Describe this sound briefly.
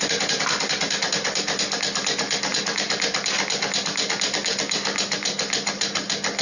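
Small 3D-printed Stirling engine with glass syringe cylinders running with its cylinders horizontal.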